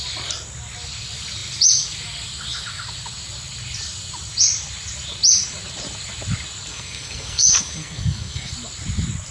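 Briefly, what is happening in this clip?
A bird calling.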